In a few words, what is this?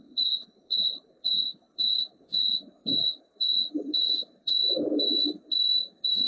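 beeping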